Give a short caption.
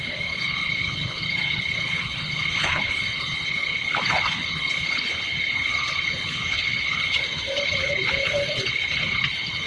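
Night chorus of insects: a steady high-pitched trilling throughout.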